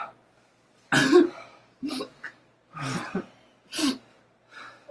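Short, breathy vocal bursts from a person, about one a second, with quiet gaps between.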